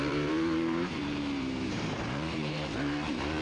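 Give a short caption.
Dirt bike engine ridden hard, heard close up from on the bike: it revs up and drops back over and over as the throttle is opened and shut.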